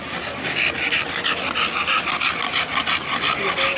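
Bully dog panting hard with its tongue out, quick breathy rasps about three to four a second, picking up about a second in.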